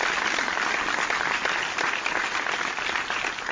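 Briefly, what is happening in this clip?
Audience applauding after a recitation: many hands clapping together, starting abruptly and holding steady.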